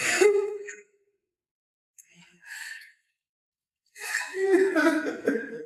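A woman crying in sobs: a sobbing cry at the start, a sharp breath drawn in the middle, then a longer broken crying stretch from about four seconds in.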